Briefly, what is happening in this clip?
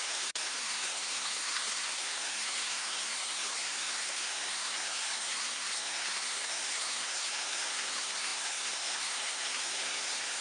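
White Oak Sink Falls, a thin waterfall dropping about 40 feet onto rock, making a steady, even hiss of splashing water.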